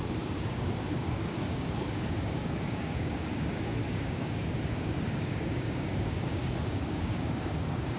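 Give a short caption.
Cold lahar: a mudflow of thick, muddy water carrying stones, rushing steadily down the river channel.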